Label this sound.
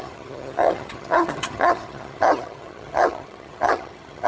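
dog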